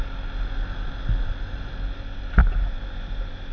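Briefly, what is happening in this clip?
A vehicle engine heard from on board, under heavy wind rumble on the microphone.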